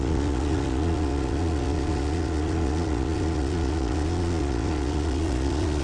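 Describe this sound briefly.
Outboard motor of a coaching launch running steadily: a constant low engine drone that holds one pitch throughout.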